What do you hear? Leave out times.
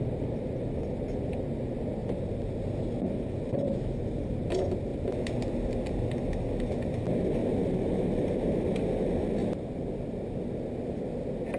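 Hands handling a rifle and its mounted sight and accessories: a few sharp clicks and knocks of parts being fitted.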